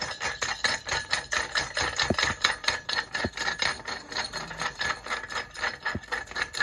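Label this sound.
metal bracket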